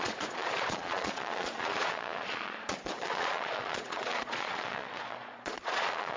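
A rapid, ragged volley of shotgun blasts from several goose hunters firing together, some shots nearly overlapping, with echoes filling the gaps between them. The firing thins out near the end.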